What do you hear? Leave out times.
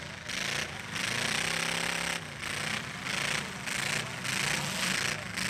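Demolition derby pickup trucks' engines running loud and rough, revving up and down several times, with a rapid sharp crackle in the exhaust.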